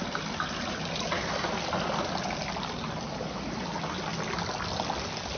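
Water pouring from the dragon-head spout of a shrine's stone purification fountain into the full basin: a steady splashing trickle that cuts off abruptly near the end.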